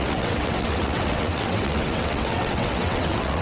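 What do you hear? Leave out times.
Staged flood effect: a torrent of water pouring into a mock subway station, a steady rushing roar.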